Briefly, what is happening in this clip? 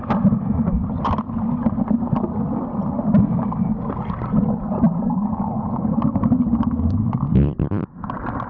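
Swimming-pool water heard by a submerged camera: a steady muffled rushing and bubbling, broken by many sharp clicks and knocks.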